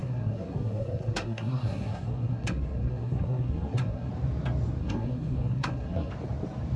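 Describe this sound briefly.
A boat's engine running at a steady cruise, a constant low drone heard on board, with water and wind noise and scattered small knocks.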